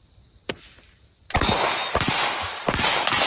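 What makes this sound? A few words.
pistol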